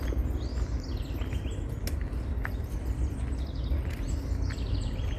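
Small birds chirping in the surrounding trees, with several quick runs of high, falling chirps, over a low steady rumble. A single sharp click about two and a half seconds in.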